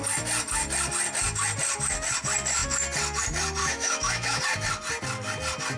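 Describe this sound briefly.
Hacksaw cutting through a metal screw clamped in a bench vise: rapid back-and-forth strokes, with a high thin ringing from the blade that slowly drops in pitch.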